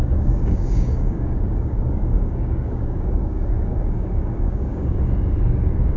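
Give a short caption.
Steady low road rumble inside a car's cabin as it rolls slowly along a gravel road, tyres and engine blending into one even noise.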